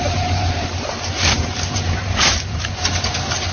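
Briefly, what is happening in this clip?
Cement mixer's engine running steadily with a low hum, with a few sharp knocks over it.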